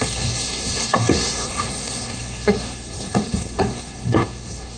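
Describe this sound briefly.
Chopped onion, garlic, carrots and tomato frying in butter in a pan, sizzling, while a utensil stirs them and knocks against the pan in irregular sharp clicks.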